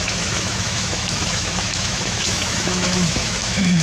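Steady rain hiss with scattered drop clicks. About three and a half seconds in comes a brief low voice-like sound that falls in pitch, the loudest moment.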